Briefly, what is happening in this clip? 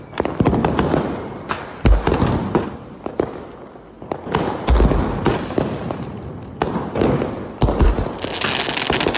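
A 120-shot sky-shot fireworks cake firing one shot after another: a dense run of sharp pops and bangs.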